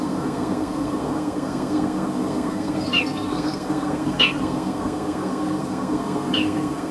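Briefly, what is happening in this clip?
Bull-headed shrike calling.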